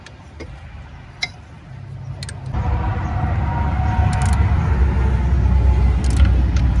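Socket ratchet clicking now and then while the belt adjuster bolt by the alternator is tightened to put tension on the new belt. About two and a half seconds in, a louder low rumble sets in and holds for about five seconds before it drops away.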